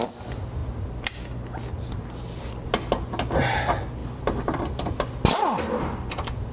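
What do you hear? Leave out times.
Irregular metallic clicks, clinks and short scrapes of a hand tool with a long shaft working bolts into a car's rear suspension subframe, over a low steady hum.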